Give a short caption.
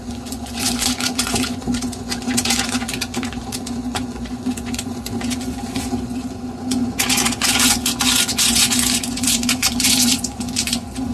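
Kitchen handling sounds at a hob over a steady low hum.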